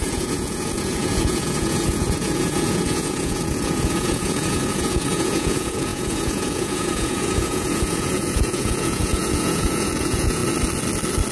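Stick (SMAW) welding arc burning steadily, a continuous crackling hiss, as a tack weld is laid on the bottom of a pipe joint.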